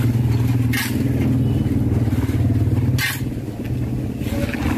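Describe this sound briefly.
A motor-vehicle engine running steadily nearby.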